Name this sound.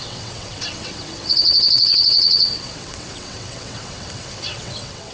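songbird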